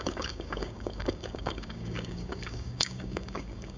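Close-miked chewing of soft boiled pelmeni dumplings in cheese sauce, with many small wet mouth clicks. One sharper click sounds about three seconds in.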